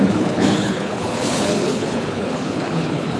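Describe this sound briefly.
Steady hall noise of a gathering: a low murmur of indistinct voices and movement, with no clear speech standing out.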